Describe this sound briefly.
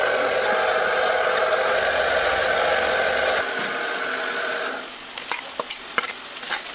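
A knife tapping and scraping on a wet wooden cutting board as squid is cleaned.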